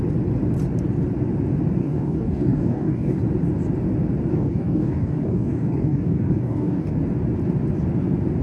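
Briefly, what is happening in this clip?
Steady jet cabin noise inside a Boeing 737 in flight: an even, unchanging low rumble of engines and airflow.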